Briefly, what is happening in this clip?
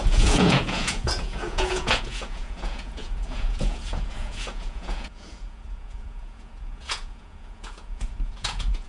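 Scattered knocks and clicks over a low rumble.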